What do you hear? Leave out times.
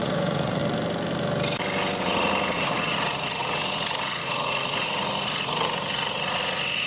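A 16-inch scroll saw running, its reciprocating blade cutting through a walnut shell fed by hand; the steady buzz of the saw changes in texture several times as the nut is turned into the cut.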